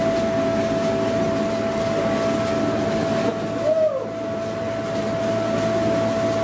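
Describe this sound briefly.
Blower fan of an inflatable cash-grab money booth running steadily, blowing paper bills around inside, with a constant hum over a rushing-air noise.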